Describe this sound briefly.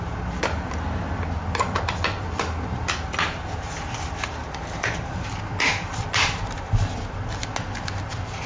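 Irregular small, sharp clicks and taps of a smartphone's parts being pressed and snapped into place by hand and with a plastic pry tool.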